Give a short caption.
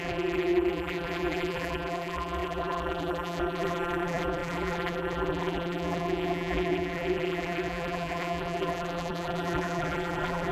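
Transnet class 18E electric locomotives departing slowly and passing close by: a steady hum of several held tones over the rumble of wheels on rail.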